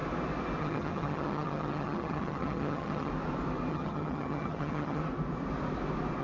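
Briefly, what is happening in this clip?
Cabin sound of a Smart electric car coasting downhill under regenerative braking, with no engine: steady road and tyre rumble with a faint whistle from the electric drive. A faint tone slides slowly down early on.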